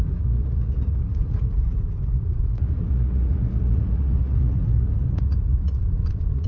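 Car driving along a town road, heard from inside the cabin: a steady low rumble of engine and tyre noise.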